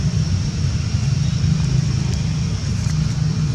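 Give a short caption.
Steady low outdoor rumble.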